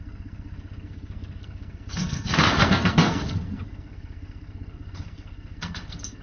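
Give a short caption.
Truck engine running steadily to drive the hydraulic pump of a homemade log loader.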